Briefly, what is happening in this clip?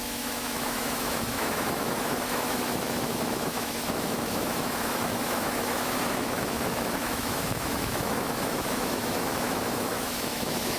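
A camera drone's electric motors and propellers running steadily, heard from its own onboard camera: a constant hum with a rushing noise of prop wash and wind on the microphone.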